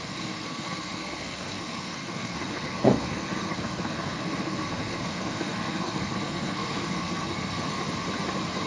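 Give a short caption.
Large sawmill band saw running and ripping lengthwise through a teak log, a steady noise with a few sharp knocks.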